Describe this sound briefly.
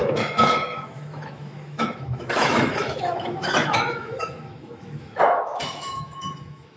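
Ceramic plates and glass smashing in several loud crashes, with clinking shards after each break.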